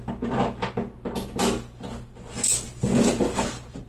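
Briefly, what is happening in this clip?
Wallpaper being handled and worked into place by hand: irregular rustling and scraping of the paper.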